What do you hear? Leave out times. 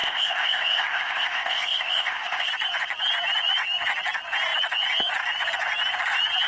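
Spring breeding chorus of many male wood frogs calling at once, a dense steady mass of short clucking calls.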